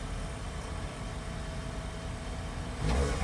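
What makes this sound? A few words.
car engine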